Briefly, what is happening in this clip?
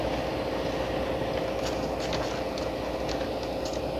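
A steady engine hum, level and unbroken.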